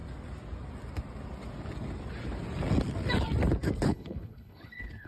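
Steady low rumble of an inflatable's air blower, mixed with wind on the phone's microphone. Scrambling on the vinyl swells louder about two and a half seconds in as the inflatable is climbed, and a brief high, sliding squeal comes near the end.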